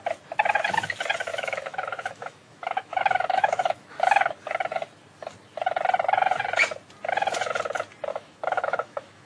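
A weasel giving rapid trilling chatter in a run of short bursts, each up to about a second long, with brief pauses between them.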